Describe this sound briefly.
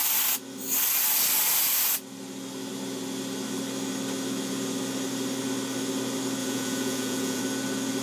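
CNC milling machine spindle running steadily with a small engraving cutter working the steel receiver of a Thompson Model 1928A1. Three loud hissing blasts of compressed air clear the chips from the cut.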